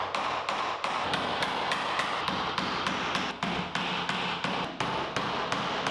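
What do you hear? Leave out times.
Claw hammer driving nails into an oak floorboard.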